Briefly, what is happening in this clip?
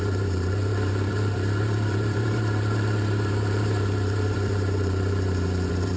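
Cat 627 scraper's twin diesel engines running as it travels hauling dirt, heard from inside the cab.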